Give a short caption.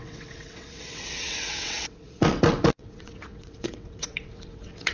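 Sharp taps and knocks of objects being handled on a hard tabletop, about seven in all.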